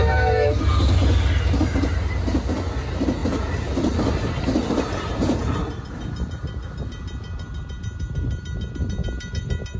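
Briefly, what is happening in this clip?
A fast-ringing RACO mechanical crossing bell clangs steadily while an Amtrak San Joaquin train led by an F59PHI diesel locomotive sounds its horn in the long-long-short-long grade-crossing pattern.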